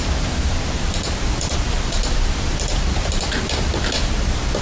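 Computer keyboard keys and mouse buttons clicking irregularly, about a dozen short clicks, many in quick pairs, over a faint steady low hum.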